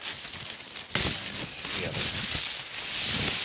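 Clear plastic wrapping around a new flatscreen TV being crinkled and pulled open, loudest from about a second in.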